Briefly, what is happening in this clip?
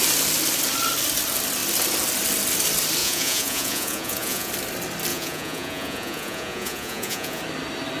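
Upright vacuum cleaner running on carpet, growing louder and fainter as it is pushed forward and pulled back. Small debris, grit and bits rattle and click as they are sucked up.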